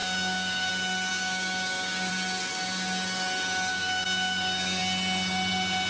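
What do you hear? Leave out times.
Four-sided wood planer (moulder) running steadily as a weathered barn board feeds through: a loud, even machine drone with a low hum and a high whine from the spinning cutter heads.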